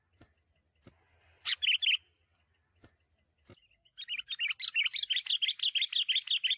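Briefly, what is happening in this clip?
Sooty-headed bulbul calling loudly.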